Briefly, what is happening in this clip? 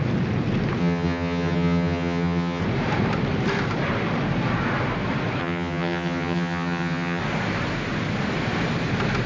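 Steady rushing roar of a large building fire.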